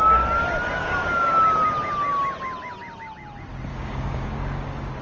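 Police siren: a slow wail that rises for about a second and then falls away, with a fast warbling yelp on top, dying out a little over halfway through.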